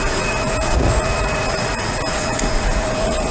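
Steady whirring hum of industrial blower machinery, with a few steady tones running through it, and a single soft low thump a little over half a second in.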